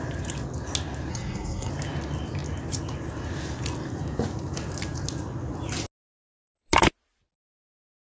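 Hands squishing and kneading watery cement and baking soda paste, a wet sloshing with small sticky clicks, which stops suddenly about six seconds in. About a second later comes one short, loud click.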